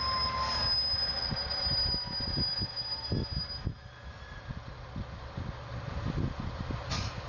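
Diesel railcar arriving at a station, its brakes giving a steady high-pitched squeal that cuts off with a sharp clunk about four seconds in. Low thuds and rumble from the slow-rolling train follow.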